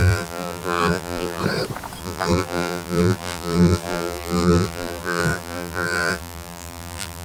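Old English Sheepdog making a string of short low vocal sounds, about one a second, while hair is plucked from its ear; the owners take it for the sound he makes when he is enjoying it. The sounds stop about two-thirds of the way in.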